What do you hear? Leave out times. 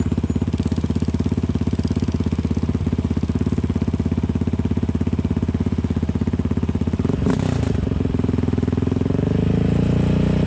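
Sport ATV's engine idling steadily under the rider.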